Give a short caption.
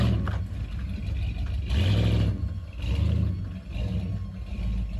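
Ford Bronco's engine revving in surges as the truck climbs up a rock shelf off-road.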